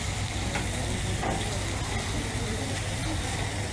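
Thin cuts of meat sizzling steadily on a hot flat griddle plate, with a single sharp click about one and a half seconds in.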